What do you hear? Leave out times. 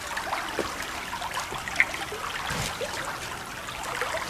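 Stream water trickling steadily, with scattered sharp clicks and a few brief louder swells.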